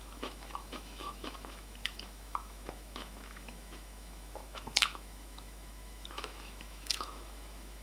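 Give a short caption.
Close-up crunching and chewing of a mouthful of Takis rolled tortilla chips.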